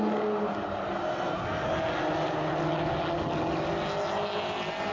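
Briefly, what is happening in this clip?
Pro4 race trucks' engines running on the track, several at once in a steady, loud drone.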